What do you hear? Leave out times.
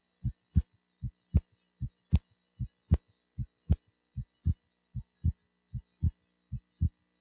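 Heart sounds heard through a stethoscope over the pulmonic area: a steady lub-dub, two short thumps per beat at about 75 beats a minute.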